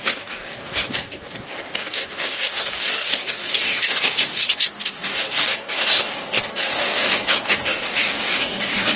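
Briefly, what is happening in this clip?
Irregular light taps and clicks over a steady rustling hiss: handling noise.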